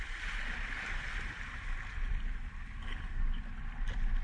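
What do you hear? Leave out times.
Wind rumbling on the microphone over choppy, wind-driven water washing and splashing against a sea kayak's hull.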